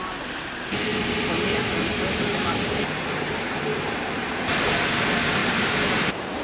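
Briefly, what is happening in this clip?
Rushing rumble of a metro train in an underground station.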